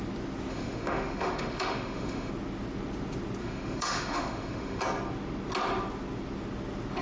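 A wrench and metal pipe fittings clicking and clinking as a check valve is threaded and tightened onto the air compressor's outlet: a handful of short, sharp metallic clicks, the last few loudest, over a steady low hum.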